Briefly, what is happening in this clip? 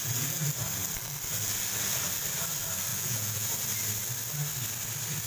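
MIG welding arc on steel, a steady, even hiss held without a break as a bead is laid.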